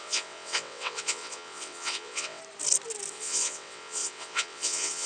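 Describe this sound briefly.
Hands washing a Dyson vacuum part in a basin of soapy water: repeated bursts of swishing, squelching and brush scrubbing with short pauses between, over a faint steady hum.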